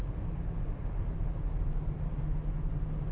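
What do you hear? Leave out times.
Inside the cabin of a 2005 BMW X5 4.4i, its 4.4-litre V8 drones steadily at highway cruising speed over constant road and tyre rumble.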